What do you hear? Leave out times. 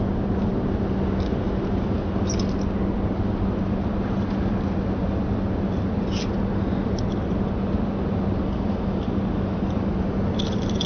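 Steady city street noise with a constant low hum, broken by a few sharp clicks as the bike is handled.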